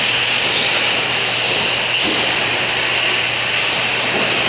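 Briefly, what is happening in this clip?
Radio-controlled 1/10-scale 4WD short-course trucks racing on a clay track: a steady mix of electric motor whine and tyre noise, with a few faint knocks.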